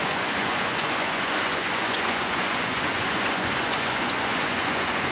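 Steady rain falling, an even hiss with a few faint ticks scattered through it.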